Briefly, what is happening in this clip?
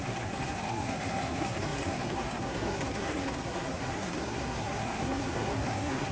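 British Rail Class 50 diesel locomotive 50015, its English Electric 16CSVT V16 engine running loud and steady as the locomotive moves slowly along the platform.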